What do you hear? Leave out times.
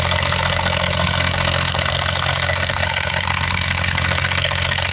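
Small bulldozer's engine running steadily at a constant speed.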